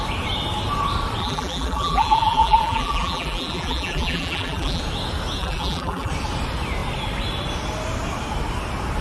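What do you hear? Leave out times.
Birds calling and chirping.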